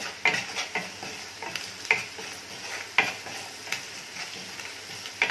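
Chopped onions frying in oil in a metal kadhai, sizzling steadily, while a wooden spatula stirs them, scraping and knocking against the pan in about eight irregular strokes. This is the onion tempering for phodnicha bhat being mixed after turmeric and salt go in.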